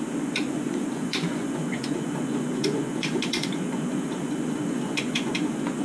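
Scattered light clicks and taps, a few in quick clusters, as paintbrushes are handled among the brush pot and jars beside the palette, over a steady low hum.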